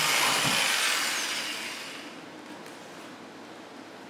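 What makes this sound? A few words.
jigsaw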